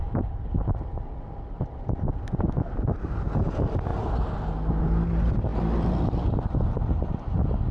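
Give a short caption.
Wind buffeting an action camera's microphone on a road bicycle riding at speed: a loud, uneven rush full of rapid flutter and jolts.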